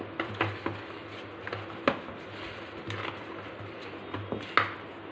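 A spoon scraping and knocking against a glass bowl as flour and water are stirred together into a dough, in irregular clicks and short scrapes.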